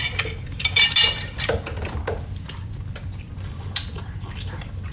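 A few light clinks and clicks in a small room, loudest as two short ringing clinks about a second in, with a sharp click near the four-second mark.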